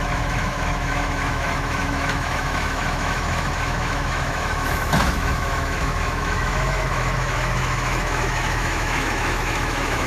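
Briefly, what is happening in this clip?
Iveco side-loader garbage truck's diesel engine running steadily while its hydraulic arm lifts and tips wheelie bins, with a few sharp bangs as the bins knock against the hopper.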